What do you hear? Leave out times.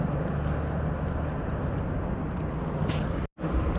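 Spinning reel being cranked to wind in a fishing line, its turning giving only faint ticks over a steady low outdoor rumble.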